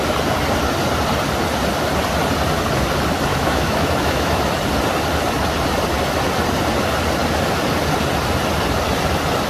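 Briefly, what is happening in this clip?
Waterfall and river cascades rushing over rock ledges, a steady even noise.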